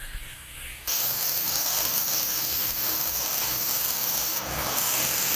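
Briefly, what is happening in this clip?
Oxy-fuel cutting torch cutting 20 mm steel plate.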